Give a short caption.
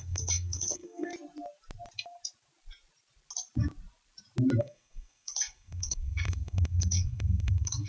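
Computer keyboard typing: irregular runs of short keystroke clicks with brief pauses between words.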